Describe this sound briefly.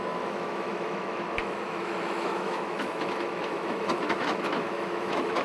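Diesel engine of a JCB backhoe loader running steadily under load as its bucket digs into dry red soil, with scattered clanks and knocks from the bucket and falling earth and stones.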